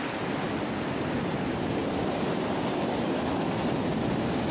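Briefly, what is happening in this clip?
Sea surf washing onto the shore in a steady rush that swells and eases as the waves come in.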